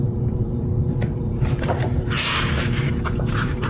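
A page of a picture book being turned by hand: a brief papery swish about halfway through, with a faint click before it and small handling ticks after, over a low steady hum.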